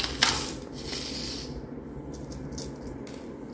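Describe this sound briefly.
Small plastic rhinestones and star sequins rattling in a plastic case and pouring out onto an empty glass dish, in several bursts.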